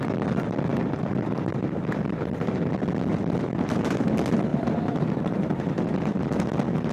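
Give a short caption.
Space Shuttle Atlantis's rocket motors heard from miles away during ascent: a steady, loud, deep rumble shot through with sharp crackling.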